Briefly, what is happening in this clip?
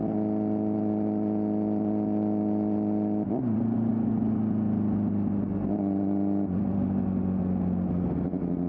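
2009 Kawasaki ZX-10R's 1000cc inline-four with a full aftermarket exhaust, running at steady revs with a few brief dips.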